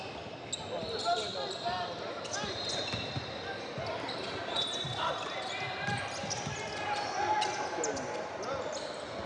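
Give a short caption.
Basketball game in an echoing gym: the ball bouncing on the hardwood court, sneakers squeaking, and players and onlookers calling out.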